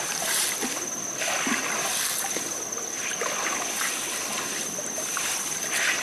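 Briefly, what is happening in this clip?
Wet river gravel and stones being scooped and piled by hand in shallow water: repeated short clatters of stones and splashing water. A thin, steady high-pitched tone runs underneath.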